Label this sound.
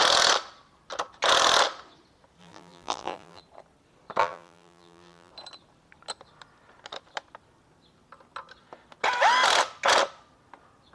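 cordless drill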